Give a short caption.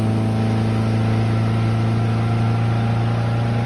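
Motorboat engine speeding up.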